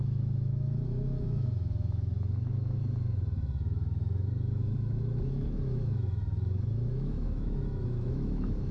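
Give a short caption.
Side-by-side UTV engine running close by.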